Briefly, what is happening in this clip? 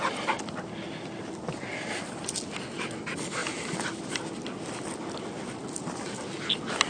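A dog panting, with the irregular crunch and crackle of footsteps through dry scrub and brush.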